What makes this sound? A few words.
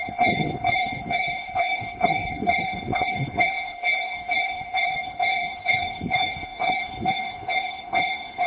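train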